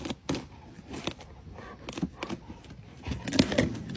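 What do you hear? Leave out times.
Jaguar gnawing and biting into a pumpkin: irregular crunching and tearing of the rind.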